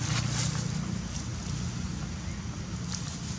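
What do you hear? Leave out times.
Dry fallen leaves rustling and crunching in short bursts as young macaques wrestle on them, over a steady low hum.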